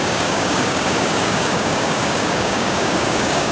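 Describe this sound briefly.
The Roaring River's whitewater cascading over boulders at the Alluvial Fan waterfall: a loud, steady rush of falling water.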